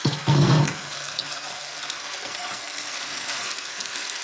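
Vegetables sizzling in a hot pan as soya chunks go in, with two short knocks in the first second, then steady sizzling while they are stirred.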